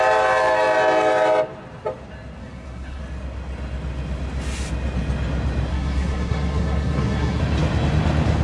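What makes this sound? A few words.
freight train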